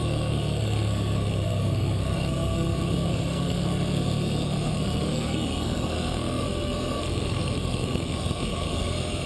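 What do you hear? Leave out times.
2012 Ducati Monster 1100 EVO's air-cooled L-twin engine running under way, its note stepping up and down with throttle and gear changes, over a steady rush of wind noise.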